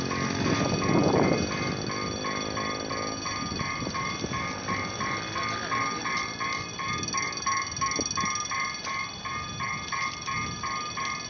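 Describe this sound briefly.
Level-crossing warning bell ringing in a fast, steady repeating pattern throughout, as a diesel-hauled train approaches.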